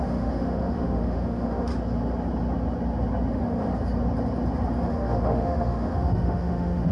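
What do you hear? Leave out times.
Passenger train rolling along the track, heard from on board: a steady rumble of wheels on rail with humming tones.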